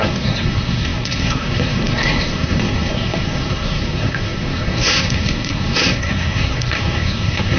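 Light scattered knocks and clicks with a brief rustle, from hands handling raw chicken pieces and a small seasoning sachet on a banana leaf laid on wooden boards, over a low steady background rumble. A sharp click comes just after the start, and the rustle about four and a half seconds in.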